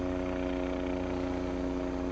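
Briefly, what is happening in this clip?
Bell 407GXi helicopter coming in to land: a steady turbine whine over the main-rotor beat, growing gradually louder as it approaches.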